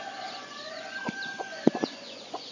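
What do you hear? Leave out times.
Chickens.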